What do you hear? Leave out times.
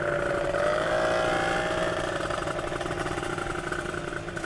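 Motorcycle engines running in slow town traffic, heard from on the rider's own bike, the engine pitch rising and falling as the riders throttle on and off.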